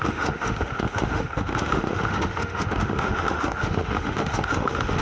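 Mountain bike riding down concrete steps: a dense, rapid clatter of knocks and rattles as the tyres drop over each step and the bike shakes.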